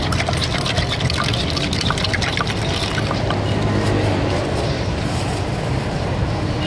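Wooden pestle pounding chilies in a clay mortar with fish sauce for som tam: quick repeated wet knocks and squelches that stop about three seconds in, leaving a steady low background rumble.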